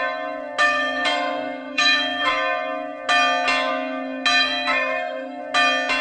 Ath, Belgique - Lanquesaint bells
The Lanquesaint two bells ringed manually in the bell tower. These bells are especially very very bad !
Ath, Belgium, July 2012